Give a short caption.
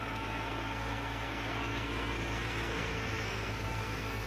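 Wheat thresher driven by a Ghazi 65 hp tractor running under load: a steady, loud engine drone mixed with the thresher's drum and blower.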